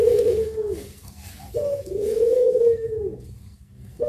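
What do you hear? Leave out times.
Puter pelung, a domesticated barbary dove bred for its long coo, cooing in a cage.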